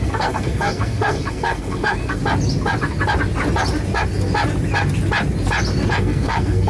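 Partridge calling a steady, rhythmic series of short notes, about three a second.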